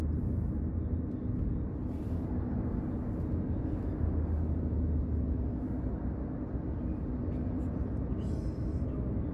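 Steady low engine and road rumble of a city bus driving, heard from inside the passenger cabin.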